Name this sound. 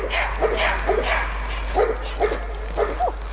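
dog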